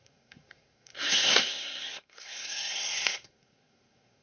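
Milwaukee M12 cordless rivet gun setting a 1/8-inch aluminum rivet: its motor runs twice, each time quickly rising in pitch and then holding a steady whine for about a second.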